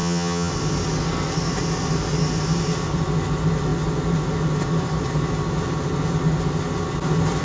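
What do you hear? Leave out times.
Steady low machine hum from running workbench equipment.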